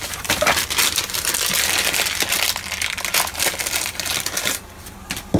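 Brown paper envelope rustling and crackling as it is handled, for about five seconds. A single sharp click comes near the end.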